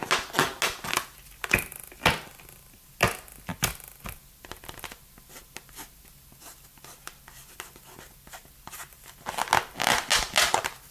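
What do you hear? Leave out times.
Hands gripping and rubbing a latex balloon, giving clusters of sharp crackles and clicks.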